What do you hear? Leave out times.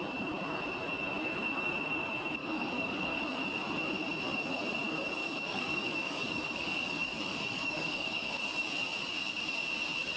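F-16 fighter jet engines running at taxi power: a steady high whine over a constant rushing roar.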